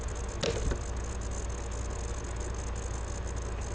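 A single sharp knock just under a second in, followed by a fainter tap, over a steady background hiss.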